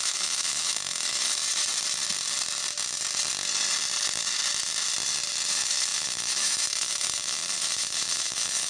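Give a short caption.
MIG welding arc from an HTP Pro Pulse 300 laying a bead on cast iron: a steady crackling hiss with a buzz.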